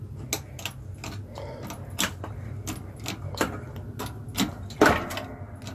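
Shop press being worked by hand to drive a hole punch through a silver half dollar coin: a string of uneven clicks and clanks, about three a second, with one sharp, louder snap about five seconds in.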